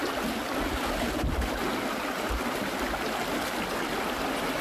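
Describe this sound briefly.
Shallow mountain river running steadily over stones.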